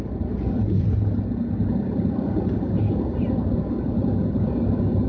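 Road and engine noise inside a car's cabin at highway speed: a steady low rumble, with one brief thump about a second in.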